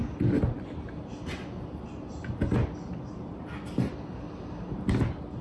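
Plastic 3D-printed parts being handled on a tabletop: several light knocks and clicks as pieces are picked up, shifted and set down, the loudest under half a second in, with a brief soft scrape near the end.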